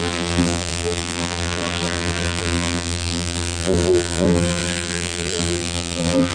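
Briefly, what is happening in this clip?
Kitchen tap running steadily into a plastic colander in a stainless steel sink as a pot of hot boiled pasta water and bow-tie pasta is poured off into it.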